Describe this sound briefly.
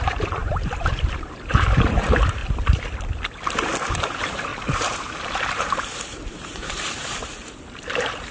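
Hands digging and groping through mud and shallow muddy water.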